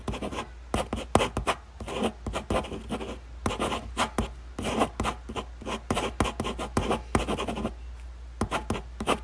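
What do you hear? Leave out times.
Ballpoint pen writing on exam paper.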